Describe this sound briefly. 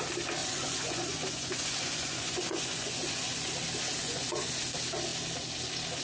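Green beans, potatoes and carrots sizzling in butter in a nonstick pan.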